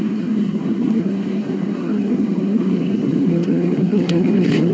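A steady engine drone with a fixed pitch, slowly growing louder, with a few short sharp clicks about four seconds in.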